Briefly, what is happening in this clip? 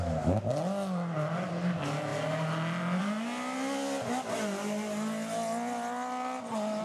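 Rally cars with turbocharged four-cylinder engines, among them a Mitsubishi Lancer Evolution X and a Subaru Impreza, driven hard one after another. The engine pitch rises and falls again and again as the drivers rev, brake and change gear.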